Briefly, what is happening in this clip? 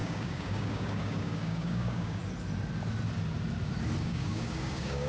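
Several Jeep engines running at low speed as the Jeeps crawl along a dirt trail one after another, the engine note rising and falling slightly.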